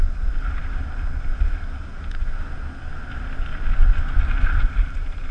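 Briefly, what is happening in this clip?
Wind buffeting a helmet camera's microphone while a mountain bike rides fast down a rough dirt trail, a heavy rumble with rattle from the bike and ground, rising and easing as the speed changes.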